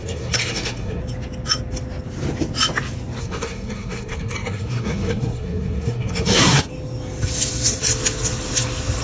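Hands rolling a ball of dip in dry breadcrumbs, with soft rubbing and light clicks. Then a breaded ball deep-frying in hot oil, sizzling and crackling, with a short loud burst about six and a half seconds in and a louder stretch of sizzle near the end.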